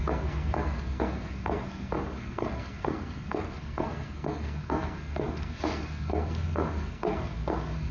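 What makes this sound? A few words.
footsteps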